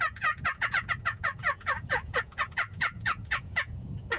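Turkey yelping: a long, fast run of short notes, about five a second, each one dropping in pitch, then after a brief pause near the end slower, longer yelps begin.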